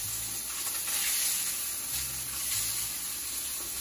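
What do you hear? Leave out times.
Tilefish frying in a hot pan, a steady sizzle.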